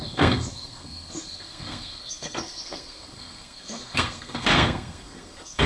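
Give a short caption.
Wooden window shutters being swung open and shut, knocking sharply against the wooden frame several times.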